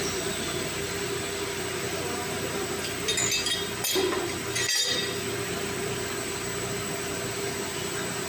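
Several sharp metallic clinks with a brief ringing, from a wrench and steel pipe fittings being handled, bunched from about three to five seconds in. A steady mechanical hum runs underneath.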